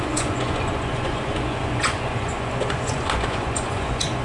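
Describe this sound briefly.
Close-miked mouth sounds of someone eating rice and chicken curry by hand.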